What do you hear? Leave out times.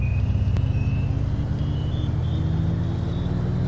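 A steady, loud low rumble like a vehicle engine.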